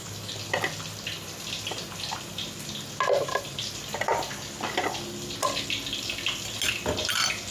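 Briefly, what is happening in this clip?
Kitchen utensils knocking and scraping against a stone mortar and a metal pot: scattered knocks and clinks.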